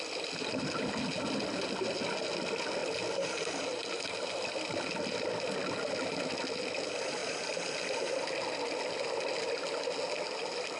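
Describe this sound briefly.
Underwater sound through a diving camera's housing.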